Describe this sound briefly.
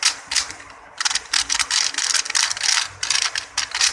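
Plastic 4x4 Rubik's cube clicking and clacking as its layers are turned in quick runs of moves, with short pauses between runs, while the parity algorithm is worked through.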